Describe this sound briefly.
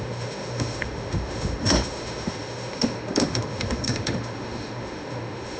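Wrench and locking pliers clicking and knocking against steel brake line fitting nuts as they are worked loose.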